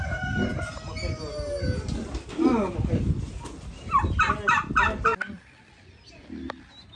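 Rooster crowing in one long call, followed by more loud fowl calls about four and a half seconds in.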